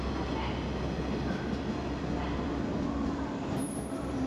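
JR West 117-series electric train pulling into a station platform, with a steady rumble of its wheels on the rails as the cars pass close by. A brief high squeal comes near the end.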